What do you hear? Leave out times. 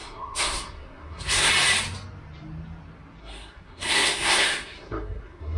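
Scattered handling noises.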